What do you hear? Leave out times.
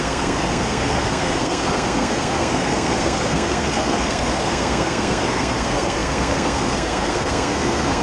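Small rocky stream running, water splashing steadily down little cascades between boulders.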